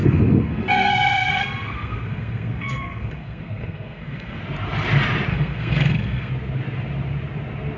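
Car engine and road noise heard from inside the cabin while driving on a winding mountain road. A vehicle horn sounds once, briefly, about half a second in, and an oncoming bus passes close by around four and a half to five and a half seconds in, swelling the noise for a moment.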